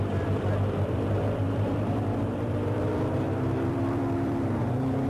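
A car's engine revving hard under acceleration over a steady low hum. Its pitch climbs slowly, then drops away about four and a half seconds in.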